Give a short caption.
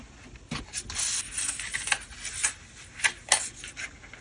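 Paper and cardboard packaging being handled: irregular rustling and sliding of the paper documentation envelope and manual leaflet, with light taps and clicks as items are taken from the box and laid on a wooden table.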